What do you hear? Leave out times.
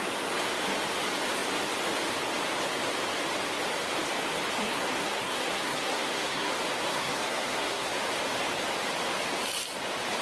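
A steady, even rushing hiss that covers everything.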